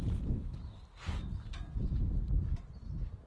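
Soft scrapes and knocks as a baked pizza is lifted and turned over on a wooden cutting board, with a brief scrape about a second in and a light click soon after, over an uneven low rumble.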